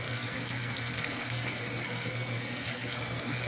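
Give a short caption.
Mussels on the half shell sizzling in butter on a hot stovetop pan over a steady low hum, with a few sharp clinks of metal tongs against the shells and pan.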